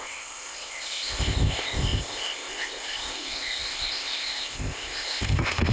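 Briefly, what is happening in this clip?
Riverside forest ambience: faint insect and bird chirping.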